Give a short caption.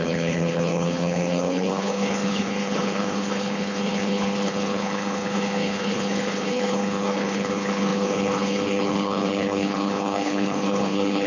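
Engine of a radio-controlled Top Flite P-40 Warhawk scale model running with its propeller spinning. It runs low and a little unevenly.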